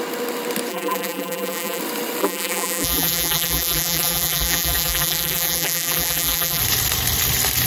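Sausages frying in oil in a nonstick pan. A faint hiss at first, then a louder, steady sizzle from about two and a half seconds in that cuts off abruptly near the end.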